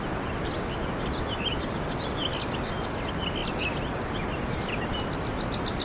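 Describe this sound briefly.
Birds chirping over a steady rushing noise.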